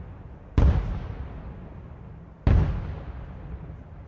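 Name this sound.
fireworks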